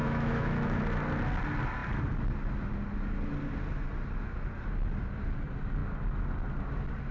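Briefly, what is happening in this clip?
Ford Mustang GT's V8 and road noise heard from inside the cabin while driving, a steady engine drone that settles at different pitches as the speed changes.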